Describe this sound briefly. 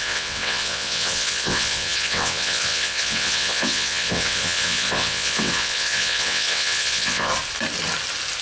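Chorizo, roast pork and vegetables stir-frying in a stone-coated nonstick pan: a steady sizzle, with the spatula scraping and knocking against the pan at irregular intervals as the food is tossed.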